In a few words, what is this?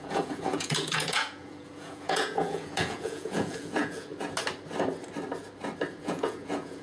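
microwave oven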